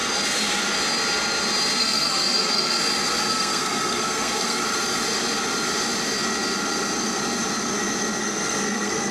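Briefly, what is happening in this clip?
Jet aircraft engines running steadily on the airfield: a continuous rush of engine noise with several high whining tones held at steady pitches.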